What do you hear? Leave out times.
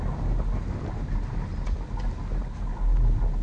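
Wind buffeting the microphone: a loud, steady, low rumble.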